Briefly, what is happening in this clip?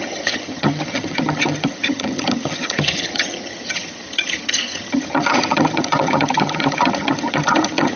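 Palette knife mixing paint on a palette.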